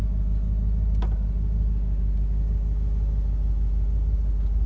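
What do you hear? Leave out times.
The 400 cubic-inch V8 of a 1965 Oldsmobile Cutlass 442 idling steadily, heard from inside the car.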